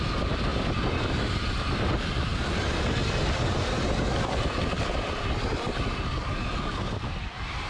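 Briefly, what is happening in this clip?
Electric motor of a high-power Sur-Ron electric dirt bike whining at speed, its pitch wavering up and down with the throttle, under heavy wind buffeting on the handlebar-mounted microphone.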